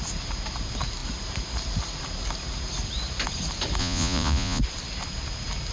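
Angora rabbit chewing a compressed alfalfa cube: faint, irregular crunching clicks, with one louder low thud about four and a half seconds in.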